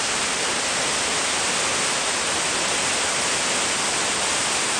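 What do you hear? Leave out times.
Waterfall on the Kyngyrga river falling into a rocky pool: a steady, loud rush of water.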